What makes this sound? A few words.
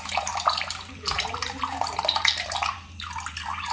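running water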